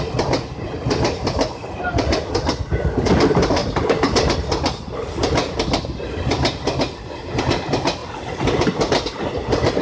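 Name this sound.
train wheels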